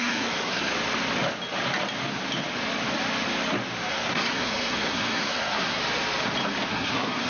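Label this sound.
backhoe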